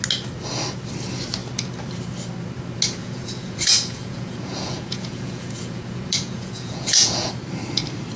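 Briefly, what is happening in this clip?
Griffin Company Scout F3 front-flipper folding knife being repeatedly flicked open and dropped shut, giving a string of sharp metallic clicks as the blade snaps open and closes on its detent, a few louder than the rest. The pivot has just been given a touch of oil, and the knife is being worked back and forth to break in the action.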